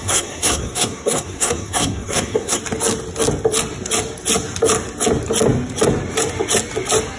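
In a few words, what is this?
drawknife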